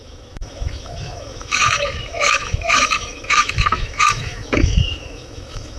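Crisp, crunchy cuts as a banana stem core is sliced against an upright fixed kitchen blade: a run of about seven short strokes between about two and four seconds in.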